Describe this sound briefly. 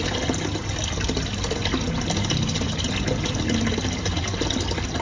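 Steady trickle of running water, as from a fish-pond or aquarium water flow.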